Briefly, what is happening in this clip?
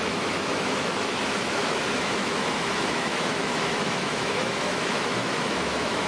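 Cabin noise of a 2012 Gillig Low Floor bus under way: its Cummins ISL9 straight-six diesel running, with a steady rush of driving noise and a low hum that swells and fades several times.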